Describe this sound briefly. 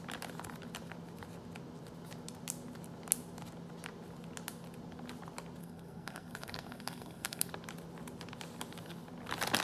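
Plastic Ziploc bag crinkling and rustling as it is handled.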